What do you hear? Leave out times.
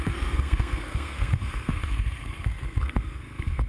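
350X ATV engine running steadily under way, with heavy low rumble from wind on the microphone.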